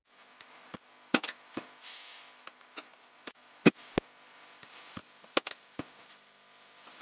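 Irregular sharp clicks and taps, the loudest about one and a half and four seconds in, over a faint steady hum.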